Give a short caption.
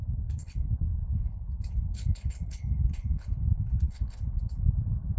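Wind rumbling on the microphone.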